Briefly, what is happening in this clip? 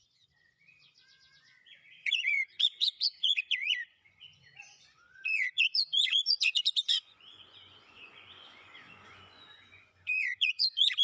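Oriental magpie-robin singing in full voice.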